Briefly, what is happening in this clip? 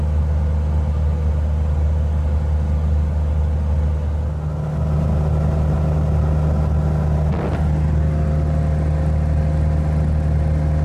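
Cessna 175's piston engine and propeller droning steadily, as heard in the cabin.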